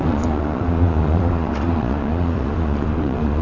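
Steady low rumble and hiss of background noise picked up through the lecturer's microphone, with a few faint clicks.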